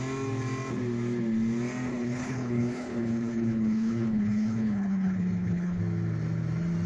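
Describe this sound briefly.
Off-road 4x4 SUV engines revving hard under load in mud, the pitch climbing and dropping again and again, with another engine running steadily underneath.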